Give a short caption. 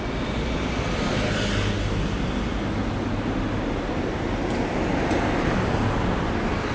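City street traffic: cars driving past one after another with a steady tyre and engine hiss.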